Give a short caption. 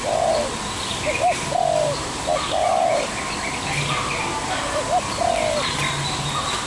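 Spotted dove cooing.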